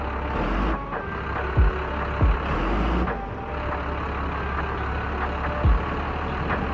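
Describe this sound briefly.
Cummins 5.9 12-valve turbo diesel running steadily as the bus pulls away at low speed, exhausting through a straight pipe and a Banks high-flow muffler. A few brief low thumps come through.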